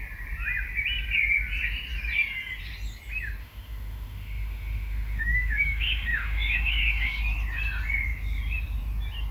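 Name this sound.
songbird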